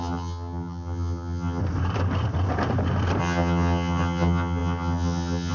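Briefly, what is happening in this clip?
Gerstlauer roller coaster car running along its steel track, heard from a camera mounted on the car: a steady low rumble from the wheels under a rough rushing noise.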